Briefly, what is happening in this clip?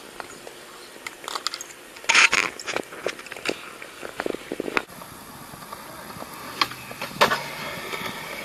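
Skateboard wheels rolling over concrete with a series of sharp clacks and knocks of skateboards hitting the ground.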